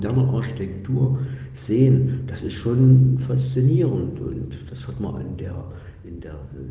probstzella - haus des volkes
Produktion: Deutschlandradio Kultur/Norddeutscher Rundfunk 2009
Probstzella, Germany